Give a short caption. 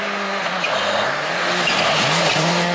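Two rally cars, one after the other, driven flat out toward the listener. Each car's turbocharged four-cylinder World Rally Car engine grows louder as it comes, its revs rising and falling with gear changes and lifts of the throttle.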